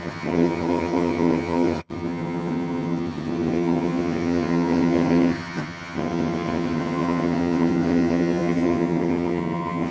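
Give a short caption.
Monoprice Select Plus 3D printer printing: its stepper motors whine in shifting tones that glide up and down in pitch as the print head moves, over the steady whir of the cooling fan.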